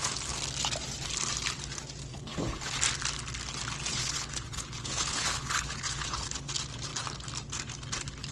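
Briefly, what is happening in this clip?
A hand in a plastic glove mixing and squeezing pork rib pieces in a wet soy marinade, in irregular bouts of wet squelching and crinkling glove.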